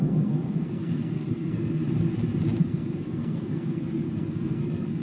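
Steady low cabin noise of a Boeing 777-200 airliner in flight, heard from a window seat over the wing: engine drone and rushing air. It drops a little in level about half a second in.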